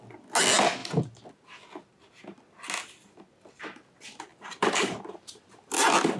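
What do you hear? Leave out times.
Nylon zip ties being pulled through holes in cardboard boxes and tightened, heard as several short rasping bursts with quiet gaps between, along with cardboard being handled.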